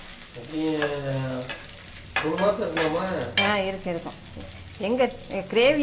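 Steel ladle stirring dried red chillies, garlic and cumin seeds sizzling in hot oil in a ceramic-coated pan, with a few sharp knocks of the ladle against the pan.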